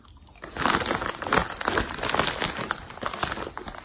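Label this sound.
chip bag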